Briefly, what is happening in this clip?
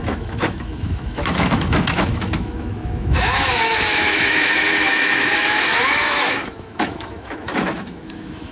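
Ryan's Equipment 2059 hydraulic grapple saw on an excavator, its saw running in three loud cutting passes through a tree trunk. Each pass is a high whine that sags in pitch and swings back up as the cut ends.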